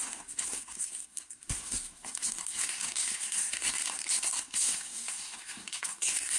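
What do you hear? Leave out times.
Paper packing material being crumpled and rustled by hand while a parcel is unwrapped.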